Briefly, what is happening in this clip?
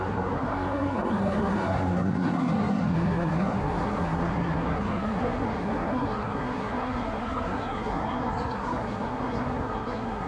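VIA Rail passenger train of Renaissance cars approaching from a distance and running past below, a steady rumble that swells and fades slightly.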